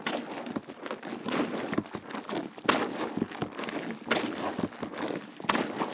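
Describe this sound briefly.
Water sloshing and churning as the Lavario portable washer's perforated plastic basket is plunged up and down through soapy water and clothes in its bucket.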